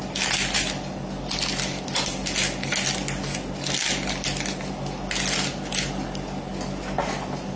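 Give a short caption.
Baking paper crinkling and rustling in short, irregular crackles as it is pressed into cup-shaped liners in a baking tray, over a steady low hum.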